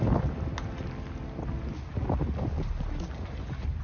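Pickup truck's engine running as it pulls away towing a car trailer, with wind buffeting the microphone.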